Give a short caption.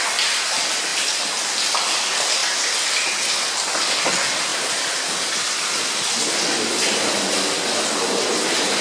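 Water falling and dripping inside a rock tunnel, making a steady, even rain-like hiss.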